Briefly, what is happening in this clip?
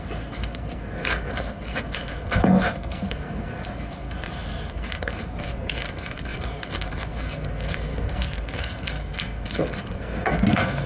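A wire brush scrubbing a motorcycle rear brake master cylinder's adjusting rod in quick, irregular scratchy strokes, with a cloth rag rustling as the rod is rubbed clean.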